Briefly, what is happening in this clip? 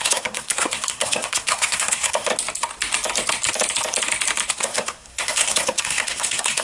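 Fast typing on a Razer BlackWidow X Chroma mechanical keyboard with clicky Razer Green switches: a dense stream of sharp key clicks.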